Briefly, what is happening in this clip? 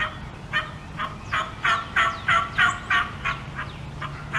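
Wild turkey hen cutting.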